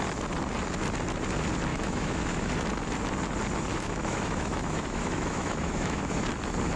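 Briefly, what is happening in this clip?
TVS Raider's 125 cc single-cylinder engine pulling away hard.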